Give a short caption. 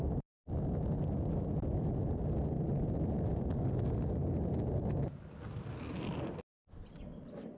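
Skateboard wheels rolling on rough asphalt, a steady loud roar, with wind on the microphone.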